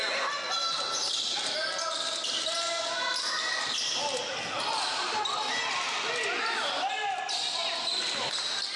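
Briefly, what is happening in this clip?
A basketball game in a gym: a ball bouncing on the hardwood floor amid many overlapping voices of players and spectators calling out, all echoing in the large hall.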